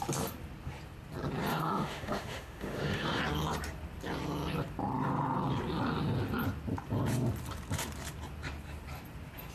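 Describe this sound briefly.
A Staffordshire Bull Terrier and a Border Terrier puppy growl at each other in play.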